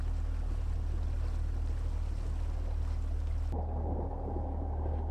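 Tiller outboard motor running steadily with the boat under way, a low hum under wind and water rush. A bit over halfway through, the hiss cuts off suddenly and a duller, steady hum carries on.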